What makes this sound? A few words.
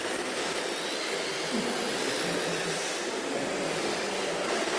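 RC car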